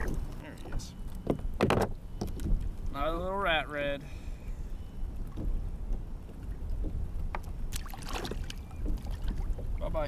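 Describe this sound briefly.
Knocks and clunks of handling against a fishing kayak's hull, several sharp ones spread through, over a steady low rumble of wind and water on the microphone.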